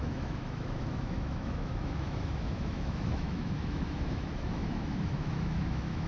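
Motorcycle riding on a dirt road, heard from a camera mounted on the bike: a steady low rumble of engine, tyres and wind rush.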